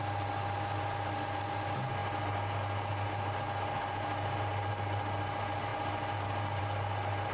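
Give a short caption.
Harrison L5 metal lathe switched on: a few clicks.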